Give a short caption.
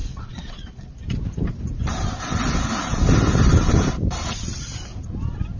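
Electric drill running in bursts, boring into wooden boards.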